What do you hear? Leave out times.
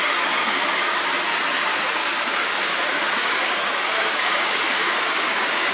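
Steady outdoor noisy hiss.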